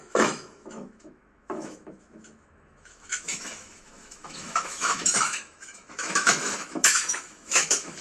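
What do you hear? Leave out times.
Ceramic wall tiles being broken and pulled off a concrete wall by hand: irregular clinks, clatter of tile shards and scraping.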